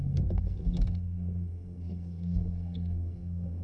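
Steady low hum of an electric bow-mount trolling motor running, with a few light clicks in about the first second.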